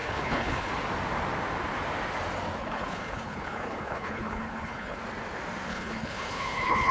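Steady city street traffic, cars passing. Near the end a high, slightly wavering squeal starts over the traffic.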